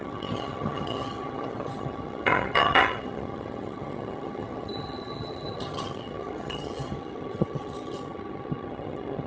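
Metal spoon clanking against a stainless steel mixing bowl twice in quick succession about two and a half seconds in, as boiled pork-sausage slices are spooned in, followed by a few lighter clicks. A steady faint hum lies underneath.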